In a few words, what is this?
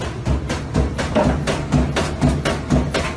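animal chewing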